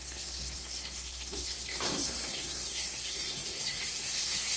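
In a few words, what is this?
frying food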